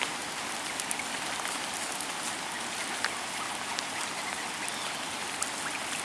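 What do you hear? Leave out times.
Low, steady outdoor hiss with scattered soft ticks and clicks.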